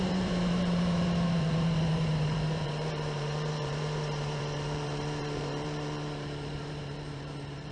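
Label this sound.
motorcycle engine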